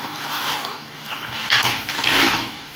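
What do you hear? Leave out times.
Handling noise from a plastic cordless power-cleaner gun and its parts being lifted and set down on a wooden table: a scattered series of knocks and clatters.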